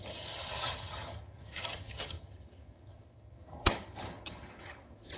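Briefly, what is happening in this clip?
Scissors cutting dry, brittle fronds off a potted palm.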